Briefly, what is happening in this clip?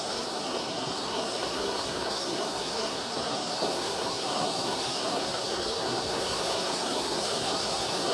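Two TS3205 Volcano cone firework fountains spraying sparks with a steady hiss. The hiss starts abruptly and grows steadily louder as the fountains build.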